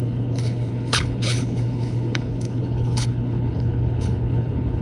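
Thread being drawn through stitching holes in a leather sheath by hand: a handful of short, rasping swishes at uneven intervals, over a steady low hum.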